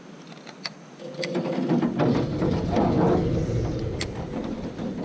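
Spinning fishing reel working: a rapid mechanical gear rattle that builds about a second in and eases off near the end, with a few sharp clicks.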